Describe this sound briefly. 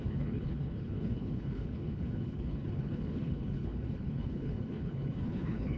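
Steady cabin noise inside a Boeing 737-700 airliner in flight: a deep rumble of its CFM56 engines and the air rushing past the fuselage, with a faint, steady high whine.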